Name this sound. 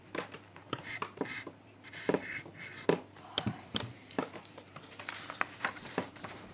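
pencil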